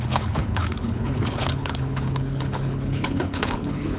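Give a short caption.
Irregular light clicks and taps of a puppy's claws and paws on the wire mesh of its pen as it climbs, over a low steady hum.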